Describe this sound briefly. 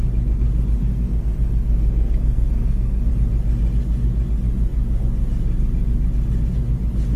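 Steady low rumble and hum from a lampworking studio's running equipment: the lit bench burner and exhaust ventilation.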